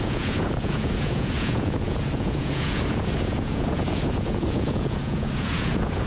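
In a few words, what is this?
motorboat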